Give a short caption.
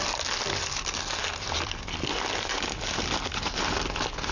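Zip-top plastic bag and paper towel crinkling and rustling as they are handled, the bag opened and filled, with many small irregular crackles.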